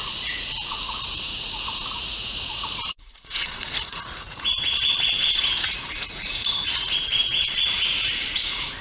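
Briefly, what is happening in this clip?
Tropical forest ambience.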